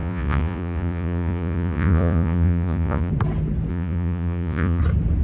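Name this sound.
basketball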